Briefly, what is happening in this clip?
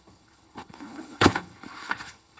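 A plastic bucket tipped to pour into a glass vase filled with clear deco beads.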